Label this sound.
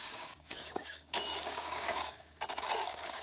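dry leaves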